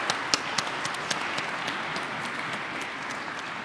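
Audience applauding, with individual claps standing out, gradually dying away toward the end.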